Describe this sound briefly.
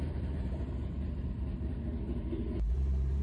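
1968 Camaro's 496 cubic-inch big-block V8 idling with a steady, deep exhaust rumble.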